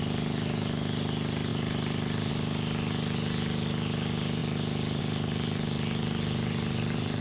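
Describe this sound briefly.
Small engine, likely driving the water pump that drains the pond, running steadily at an even speed.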